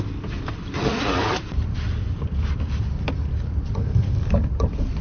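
Canvas wheel cover rustling and swishing as it is pulled over a sailboat's steering wheel: one short rustle, then a longer one about half a second in. A steady low rumble and a few light clicks, ending in a sudden cut.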